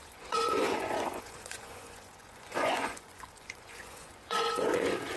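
Wooden spoon stirring and scraping ground-beef chili in a cast iron Dutch oven. Twice, about half a second in and again near the end, the spoon knocks the pot and it rings briefly, and each knock is followed by a burst of scraping.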